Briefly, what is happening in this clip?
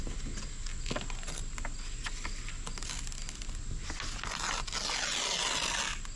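Paper backing liner being peeled off a large vinyl decal, the paper crinkling and crackling as it is handled.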